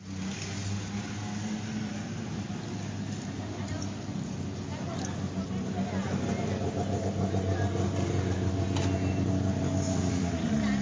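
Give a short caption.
A vehicle engine running steadily.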